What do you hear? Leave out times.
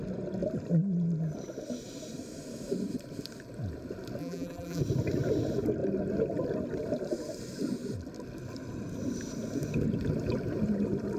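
Scuba divers' breathing heard underwater: a continuous rumbling gurgle of exhaled bubbles from the regulators.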